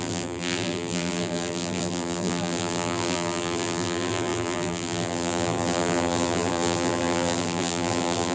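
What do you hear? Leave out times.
A brush scrubbing wet outdoor tiles to lift soaked paint drips.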